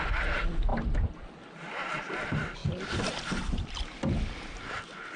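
Wind rumbling on the microphone and water lapping against a small boat, then a few short splashes as a hooked smallmouth bass is reeled up to the boat's side.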